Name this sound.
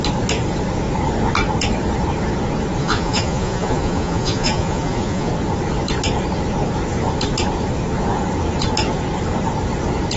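computer mouse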